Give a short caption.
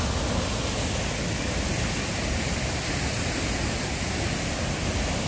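Steady rushing roar of Huka Falls, the Waikato River's water pouring through the falls without a break.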